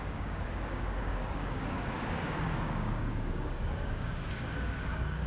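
Street traffic with a motor scooter passing on the road. Its engine noise swells about halfway through, over a steady low rumble.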